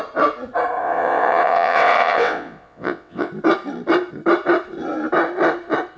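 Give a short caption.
Monkey calls.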